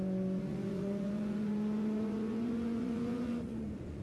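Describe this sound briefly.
Turbocharged Honda Prelude H22 VTEC four-cylinder engine under hard acceleration, heard from inside the cabin.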